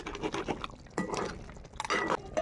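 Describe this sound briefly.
Steel slotted spatula stirring and scraping crab curry in a metal kadai, with repeated clinks and knocks against the pan.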